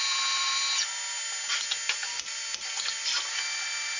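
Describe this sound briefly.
Tormach 1100MX CNC mill's end mill cutting a CPM154 stainless steel knife blade: a steady high-pitched spindle whine over hiss and irregular clicking from the cut.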